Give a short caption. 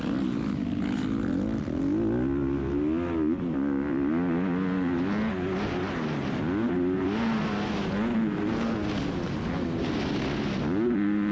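Motocross bike engine ridden hard, its pitch climbing and dropping again and again as the rider works the throttle and shifts through the gears, over a steady rush of noise.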